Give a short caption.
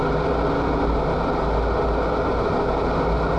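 Renault Mégane RS265's turbocharged 2.0-litre four-cylinder engine running hard at a steady high pitch, heard from inside the cabin over loud road and wind noise.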